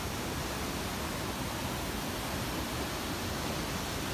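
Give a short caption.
Loud, steady rushing roar of a waterfall, its whitewater churning through rapids.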